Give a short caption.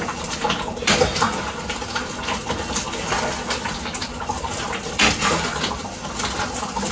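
A utensil stirring thick curry in a pot.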